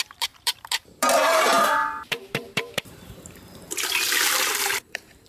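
Water poured from a steel bowl into a metal cooking pot, splashing loudly in two bursts about two and a half seconds apart, with sharp clicks and clinks between them.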